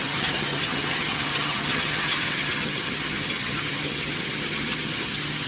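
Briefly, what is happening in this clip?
N-scale model trains running.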